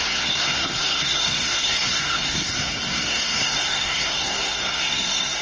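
Class 35 'Hymek' diesel-hydraulic locomotive running on its own, its Maybach V16 diesel engine running steadily as it moves away along curving track. The sound slowly fades as it recedes.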